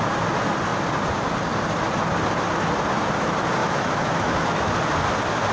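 Steady hiss of background noise with no distinct events, getting slightly louder in the second half.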